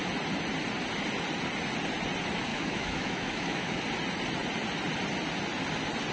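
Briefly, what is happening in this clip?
Waterfall on a rain-swollen river: a steady rush of muddy floodwater pouring over rocks, the river running high after the rains.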